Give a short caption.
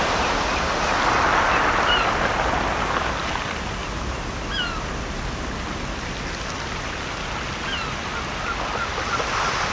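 Small waves breaking and washing up a flat sand beach, the surf swelling and ebbing in two long surges.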